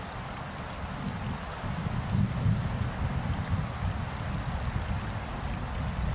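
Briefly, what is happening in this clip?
Steady heavy rain falling on leaves.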